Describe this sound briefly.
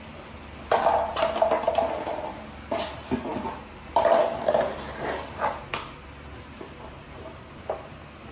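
A hard plastic toy clattering and scraping on a tiled floor in irregular bursts as a chow chow puppy plays with it.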